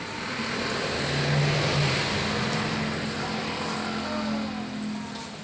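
A motor vehicle passing on the street, its engine noise swelling to a peak about one and a half seconds in and then fading away.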